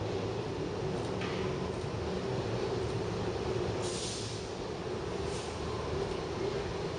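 A 1920s A1-class Berlin U-Bahn train pulling into an underground station, with a steady rumble of wheels and running gear. A brief hiss comes about three and a half seconds in.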